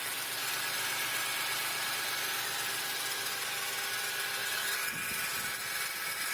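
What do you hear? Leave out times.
The V6 engine of a 2004 Toyota Tacoma running steadily, heard up close at the serpentine belt and pulleys, with a strange noise that the owner is tracing in the belt drive.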